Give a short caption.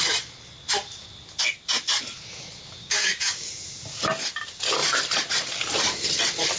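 Footsteps scraping and scuffing on gritty concrete steps scattered with dry leaves.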